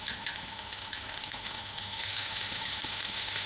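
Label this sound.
grilling fish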